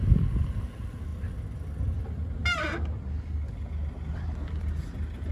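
Low rumble of a push bike rolling on a tarmac lane, with a van's engine running close ahead. About two and a half seconds in, a short squeal sweeps down in pitch.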